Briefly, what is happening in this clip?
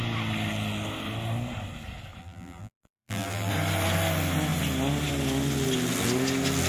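A Lada saloon's engine revving hard, its pitch rising and falling over and over as the car slides through turns on loose dirt.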